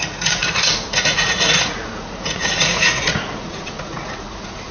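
Light metallic clicks and scrapes as a stainless-steel Jetboil Pot Support is handled and fitted onto the burner head of a Jetboil Flash stove, dying away after about three and a half seconds.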